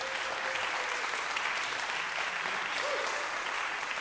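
Audience applauding steadily, with a brief voice calling out about two and a half seconds in.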